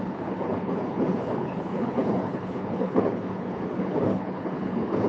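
JR West 321 series electric multiple unit (motor car KuMoHa 321) running at speed, heard inside the car: a steady motor and wheel hum over rolling noise, with a few short knocks from the wheels on the track.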